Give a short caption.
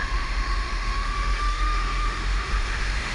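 Go-kart's motor heard onboard, its pitch climbing and dropping over and over as the kart accelerates and slows through the corners, over a heavy low wind rumble on the camera microphone.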